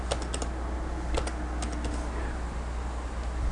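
Computer keyboard typing: a quick run of faint keystrokes about half a second in and two more about one and a half seconds in, over a steady low hum.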